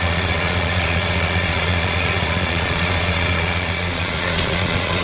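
Steady hiss and low rumble of the D51 steam locomotive standing with steam up, heard from inside the passenger car coupled directly behind it.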